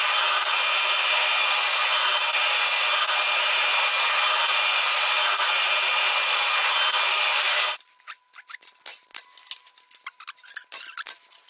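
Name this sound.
power tool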